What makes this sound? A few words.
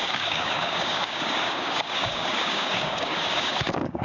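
river water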